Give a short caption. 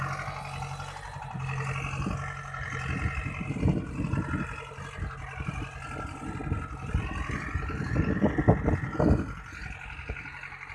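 Tractor diesel engine running steadily in the field.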